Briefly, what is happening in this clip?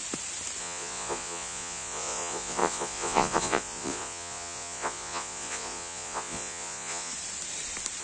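Light rain falling steadily.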